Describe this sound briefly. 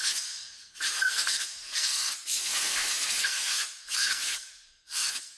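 Compressed-air blow gun blasting out threaded bolt holes in a steel yoke, in a string of hissing bursts: a long one first.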